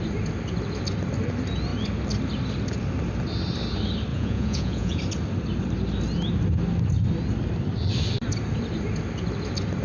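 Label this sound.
bird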